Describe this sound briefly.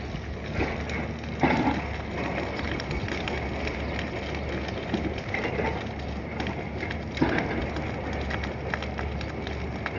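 Dry bush fire burning, with irregular crackling and popping over a steady outdoor rumble and a few louder knocks.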